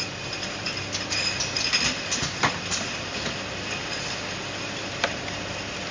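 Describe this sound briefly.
Steady mechanical hum of a rotary jar-capping machine running, with a few sharp clicks and clinks of glass jars and metal parts being handled.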